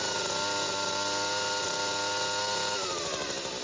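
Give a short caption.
Stihl 036 61cc two-stroke chainsaw starting and idling.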